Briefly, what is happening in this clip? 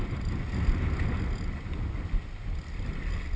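Water sloshing and splashing around a sit-on-top kayak on the open ocean.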